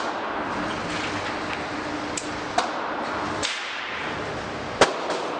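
Gunshots at an indoor shooting range: a few sharp cracks at uneven intervals, the loudest about five seconds in, over steady background noise.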